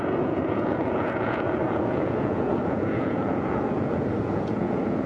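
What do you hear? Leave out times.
Hawker Hunter F.58A jet's Rolls-Royce Avon turbojet, loud and continuous as the aircraft flies its display.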